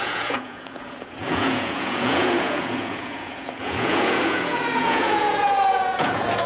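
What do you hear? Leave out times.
Car engines starting and revving.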